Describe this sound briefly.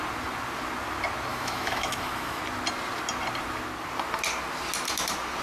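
Scattered light metallic clicks and ticks as small bolts are set into a two-piece brake rotor's aluminum hat.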